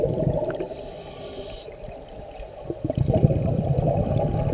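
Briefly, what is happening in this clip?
Scuba diver breathing underwater through a regulator: a short hiss on each inhale.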